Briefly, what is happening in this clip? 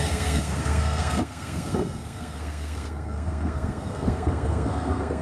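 Indian Railways WDP-4D diesel-electric locomotive.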